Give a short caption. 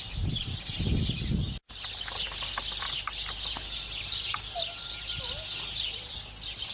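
Many birds chirping at once in a dense, continuous chorus of rapid high chirps, with a few louder single calls now and then.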